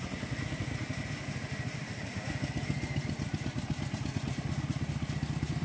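A small engine running slowly with a steady, even putter, a little louder in the second half.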